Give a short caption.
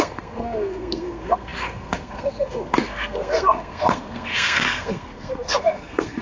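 Tennis balls struck by racquets during a doubles rally.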